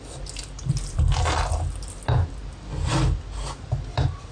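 Wooden spoon stirring and turning moist rice with peas and carrots in a stainless steel pot: soft wet squelching with a few sharp clicks of the spoon against the pot.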